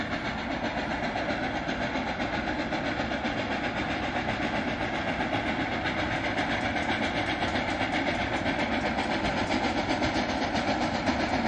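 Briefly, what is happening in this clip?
Freight train of empty cars behind Reading & Northern 2102 rolling on the rails, a steady loud rumble of wheels and cars.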